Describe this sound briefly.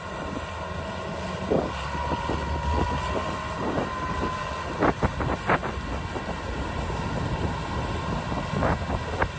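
John Deere tractor's diesel engine running steadily under load as it pulls a disc tillage implement through corn stalks, with a faint whine that wavers in pitch now and then.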